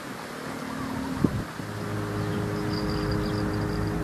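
A brief sharp knock about one and a half seconds in, then a steady engine hum that slowly grows louder.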